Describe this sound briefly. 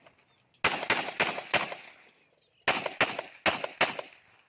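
Handgun shots fired in strings: quick clusters of several shots with short pauses.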